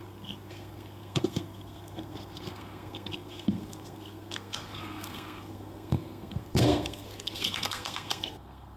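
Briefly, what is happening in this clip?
Soldering iron working the lugs on a circuit board while desoldering: scattered light clicks and taps.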